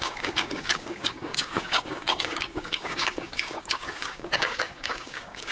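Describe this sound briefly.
Close-miked eating: wet chewing and many small clicks of chopsticks on plates.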